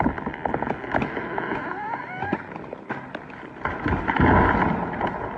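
Large conifer being felled: sharp cracks and snaps as it breaks over its cut, then crashing down through branches onto the ground about three and a half to four and a half seconds in.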